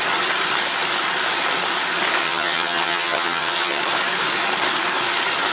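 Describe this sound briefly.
Steady running noise of a moving road vehicle: an even engine hum under a constant rush of noise, with no change in pace.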